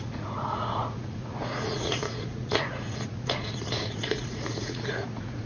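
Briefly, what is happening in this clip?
Mouth noises of someone sucking on an ice cube held in the mouth: wet sucking and slurping with breathy hissing, broken by a few sharp clicks.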